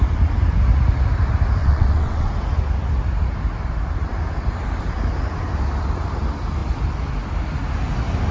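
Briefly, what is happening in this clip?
Distant Atlas V rocket launch rumble.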